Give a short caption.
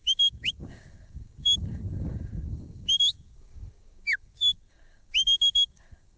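A sheepdog handler's whistle giving commands to a working border collie. It is a string of short, sharp whistle notes, some gliding up and some falling.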